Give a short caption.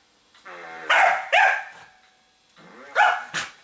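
A corgi barking in sharp, loud barks.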